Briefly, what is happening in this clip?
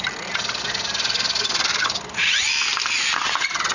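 Electric drive motors and gearing of an RC rubber-tracked Caterpillar loader whining as it drives and manoeuvres.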